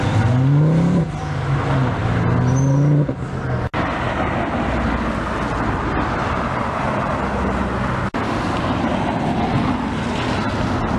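Cars pulling away hard one after another. First a white Ford Focus hatchback revs up, its pitch rising, dropping at a gear change, then rising again. Then cars pass close by with a steady rush of engine and tyre noise on a wet road, cut short at each edit.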